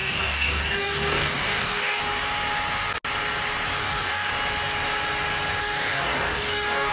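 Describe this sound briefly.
Table-mounted circular saw running with a steady whine.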